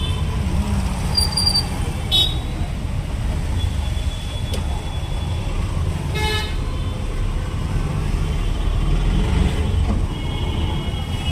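Busy street traffic: a steady low engine rumble with vehicle horns tooting several times, the clearest about six seconds in.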